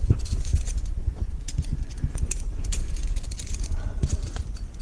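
Metal climbing gear, carabiners and quickdraws on the harness, clinking and jangling irregularly as the climber moves on the route, over a steady low rumble on the helmet-camera microphone.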